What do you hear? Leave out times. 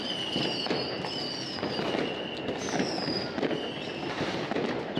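New Year's Eve fireworks going off all around: a continuous rattle of many distant firecrackers and bangs.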